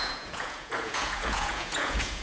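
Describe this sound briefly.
Table tennis balls clicking off bats and table in quick, irregular succession, from the rally at hand and from neighbouring tables, with a few short high squeaks in between.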